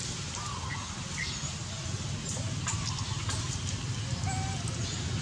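Outdoor ambience: a steady low rumble with scattered short, thin animal chirps and a few light clicks over it.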